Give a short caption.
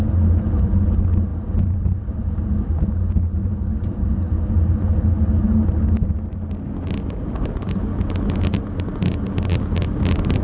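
Steady low wind rumble on the microphone of a racing cyclist's onboard camera at race speed.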